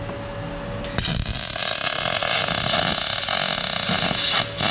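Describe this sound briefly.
Wire-feed (MIG) welding arc crackling with a steady hiss as steel is welded.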